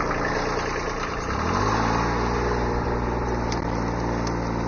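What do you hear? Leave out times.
Kubota B7100 subcompact tractor's three-cylinder diesel engine running while the backhoe is worked.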